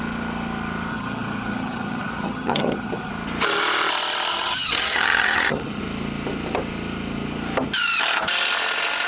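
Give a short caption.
Power tools working on pressure-treated lumber in short stretches that change abruptly from one to the next.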